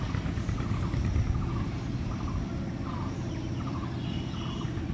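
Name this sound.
outdoor ambience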